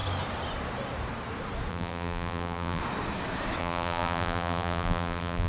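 Car driving past on the road, engine hum and tyre noise, with wind noise on the microphone.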